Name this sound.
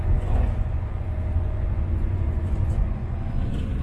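bus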